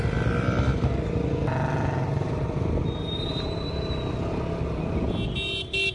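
KTM Duke 125's single-cylinder engine running as the bike is ridden through light town traffic, heard from the rider's seat. About five and a half seconds in come a few short horn honks.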